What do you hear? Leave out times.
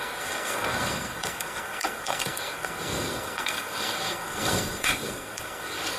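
Handling noise from a Surface Pro 9 tablet as its screen assembly is lifted off the chassis: a few sharp clicks and taps of the glass and frame edges.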